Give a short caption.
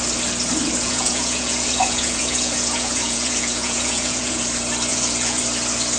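Aquarium filter and aeration running: steady trickling, bubbling water over a steady low motor hum.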